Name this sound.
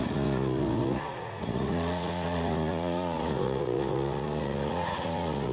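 motorcycle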